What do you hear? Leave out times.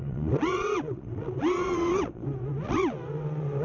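FPV quadcopter's brushless motors whining through repeated throttle punches.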